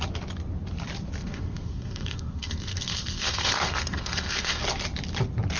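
Foil wrapper of a baseball card pack crinkling and crackling in the hands as it is pulled open, with quick small clicks of handling.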